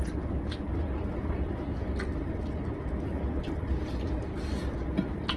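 Eating by hand: a few scattered soft clicks of chewing and of fingers mixing rice and curry on a plate, over a steady low hum.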